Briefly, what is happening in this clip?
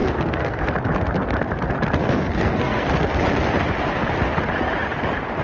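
A car driving along a road, heard from inside the cabin: a steady rushing road and wind noise with a low rumble.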